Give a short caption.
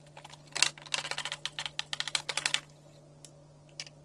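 Metal spoon scraping and stirring a thick mixture in a plastic bowl, in three stretches of rapid scratchy clicking, with a few single sharp knocks between them.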